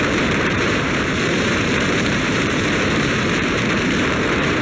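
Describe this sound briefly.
Steady, loud wind rush buffeting the microphone of a camera moving along a road, an even roar with no engine note or distinct events in it.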